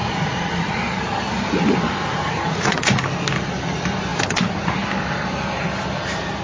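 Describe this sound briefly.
High-pressure drain jetter running steadily while its hose works inside a blocked drain, with sharp knocks and clicks as the hose is pushed and pulled. The hose keeps catching where the drain pipe has shifted, a sign of a displaced drain that needs repair.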